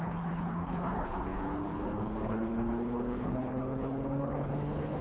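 Stage-1-tuned BMW M car's engine pulling under acceleration, its note climbing slowly and steadily in pitch from about a second in, heard from the open-top cabin with wind and road noise.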